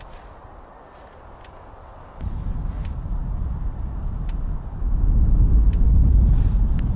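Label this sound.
beehive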